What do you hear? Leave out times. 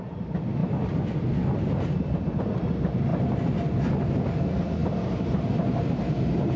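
SNCF 141 R Mikado steam locomotive standing with steam hissing and a steady rumble.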